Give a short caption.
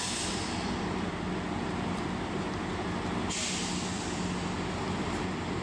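Steady rumble and hum of trains at a railway station platform as a Metro Rail light-rail train approaches.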